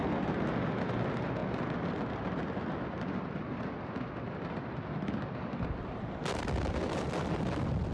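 A large fire burning with a steady rush and many small sharp pops. About six seconds in, the huge Beirut port explosion of stored ammonium nitrate hits: a sudden, very loud blast and rumble that swamps the recording and goes on to the end.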